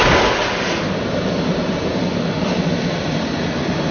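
Jet airliner engine noise, loud at first, then falling off about half a second in to a steadier, quieter level.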